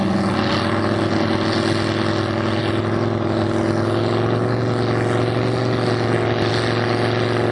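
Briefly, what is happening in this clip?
Engine of a lifted pickup truck on tractor tires running under load as it wades through a flooded mud pit, over a steady rush of churned water.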